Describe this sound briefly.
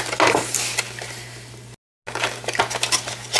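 Thin plastic clamshell tub of peanuts crinkling and clicking as it is handled.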